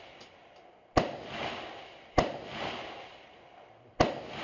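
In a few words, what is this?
rifle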